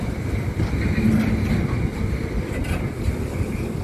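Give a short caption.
Double-stack container freight train rolling past, a steady low rumble of wheels on rail.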